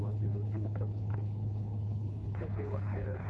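Cessna 182's engine drone, a steady low hum, as heard through the cockpit headset intercom during the landing approach. About two seconds in, a hissy radio transmission with a voice cuts in.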